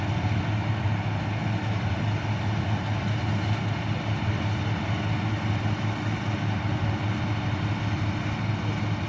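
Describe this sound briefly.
Combine harvester with an attached straw baler running under load while harvesting rice: a steady engine hum over the dense mechanical noise of the threshing and baling gear.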